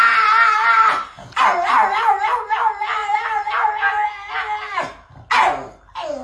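Pug howling. A long wavering howl ends about a second in, a second long howl runs from about a second and a half to five seconds in, then two short howls come near the end.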